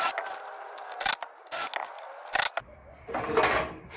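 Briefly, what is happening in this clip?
Cordless drill running in short bursts, drilling holes and driving screws through soft pine, with sharp knocks of wood and tools in between.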